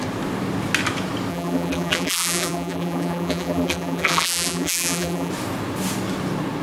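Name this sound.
airsoft pistol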